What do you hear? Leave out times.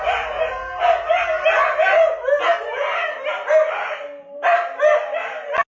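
Several huskies howling together in an overlapping, wavering chorus.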